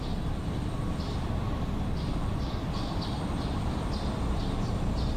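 Residential-street ambience: a steady low rumble of distant traffic, with a small bird chirping repeatedly in short, high notes.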